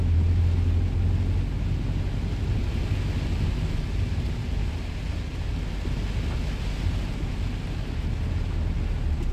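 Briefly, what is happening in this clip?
Truck driving in heavy rain, heard from inside the cab: a steady low engine and road rumble.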